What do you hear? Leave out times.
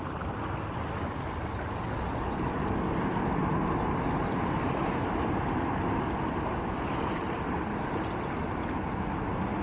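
Airbus A330-300 jet airliner landing and rolling out: a steady rush of jet engine noise.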